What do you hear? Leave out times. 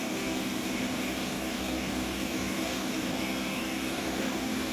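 Ninja Professional Plus blender's 1400-watt motor running at full speed, grinding soaked rice and lentils into idli batter.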